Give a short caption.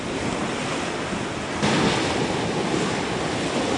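Ocean surf with wind buffeting the microphone.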